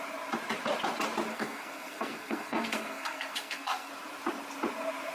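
Kitchen utensils clinking and tapping irregularly against bowls and measuring spoons, with a quick run of sharp clinks about half a second in. A faint steady hum runs underneath.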